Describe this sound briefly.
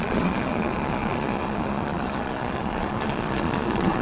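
Bachmann OO gauge Peppercorn A2 model steam locomotive running light on the track: a steady motor hum and the rumble of wheels on rail, with a few light clicks, growing louder as it comes closer. It runs smoothly, with no grinding from the motor.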